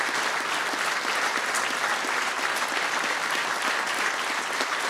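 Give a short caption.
Audience applauding steadily: many hands clapping at once, a dense continuous patter of claps.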